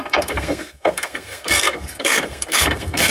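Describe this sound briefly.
Ratchet wrench clicking in quick runs of strokes as a front lower control arm bolt is tightened.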